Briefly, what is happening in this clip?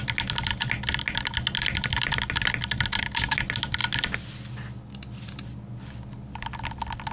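Typing on a custom 60% mechanical keyboard with lubed Gateron Brown tactile switches, GMK Carbon keycaps and an aluminium plate in a silicone-gasket (burger) mounted Keygem 5 Degree case with EVA foam inside. A few single keypresses.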